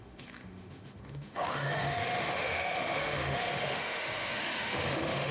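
Electric hand mixer switched on about one and a half seconds in, running at a steady whine as its beaters mix an egg into thick cream cheese batter in a glass bowl.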